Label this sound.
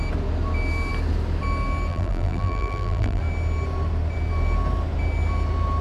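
backup alarm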